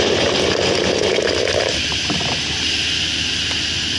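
Boiling water pouring in a stream from an electric hot-water dispenser onto mulberry leaves in a ceramic bowl, splashing until it stops about two seconds in. A steady hiss carries on after the pour.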